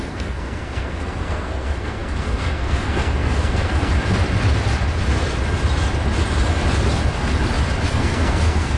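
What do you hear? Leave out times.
Freight cars rolling past.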